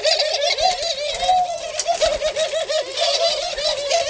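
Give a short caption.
Captive doves cooing without a break.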